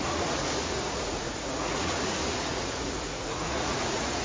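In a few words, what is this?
rowing machine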